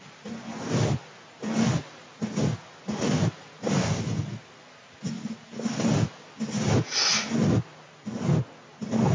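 A soft brush stroked repeatedly across a microphone's mesh grille, close to the capsule: a steady run of separate swishes, roughly one or two a second.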